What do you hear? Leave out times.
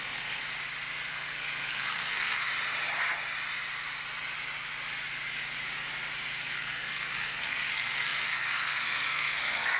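Pressure washer spray hissing hard against a brick wall over the steady hum of the washer's engine.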